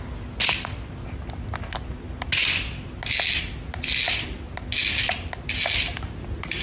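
Cat spitting and hissing at a toy snake: sharp spits, then about five short hisses and one longer hiss near the end.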